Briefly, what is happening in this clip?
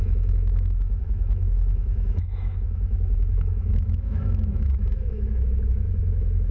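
Quad bike (ATV) engine running as it rides a muddy trail, a steady low rumble.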